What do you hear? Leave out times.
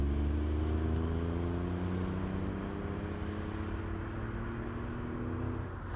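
Warmed-up Seat Ibiza 6L 1.2 12V three-cylinder engine, breathing through an aftermarket NAP middle silencer and L&W rear silencer, accelerating away.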